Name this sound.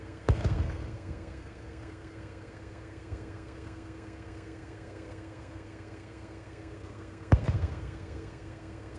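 fireworks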